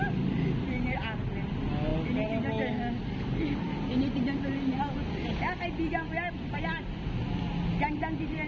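A woman talking, with steady road traffic rumbling underneath.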